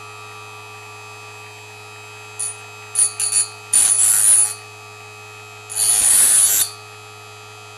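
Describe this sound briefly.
Powermat multi-function electric sharpener running with a steady motor hum.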